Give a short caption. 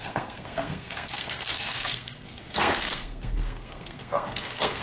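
Crinkling and rustling of foil card packs and plastic shrink-wrap as sealed Topps Tier One boxes are opened and the packs pulled out, with irregular sharp crackles and light knocks of boxes and packs set down on a table.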